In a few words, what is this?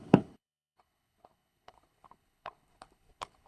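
horse hooves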